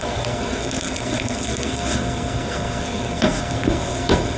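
Handvo batter cake sizzling in a frying pan on the stove: a steady low sizzle with scattered small crackles. Two sharp clicks about a second apart near the end.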